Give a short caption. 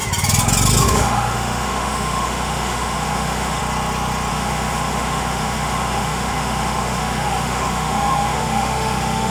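Brush cutter engine running steadily at low speed.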